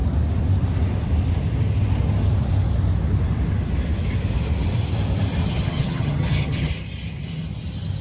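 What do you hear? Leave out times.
BNSF freight train rolling past with a heavy, steady low rumble.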